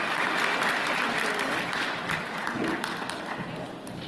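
Audience applauding in a large hall, with many scattered claps that slowly fade.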